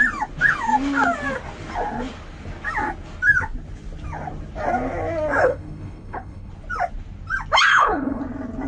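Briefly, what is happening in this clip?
A litter of 20-day-old Goldendoodle puppies vocalising at play: many short, high-pitched squeaks and whines, often overlapping and sliding in pitch.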